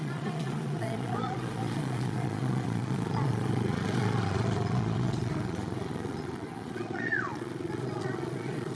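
A motor engine running low and steady, growing louder toward the middle and then fading, with faint voices in the background.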